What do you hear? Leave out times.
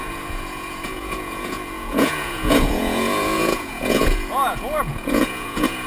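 Two-stroke dirt bike engine running under the rider.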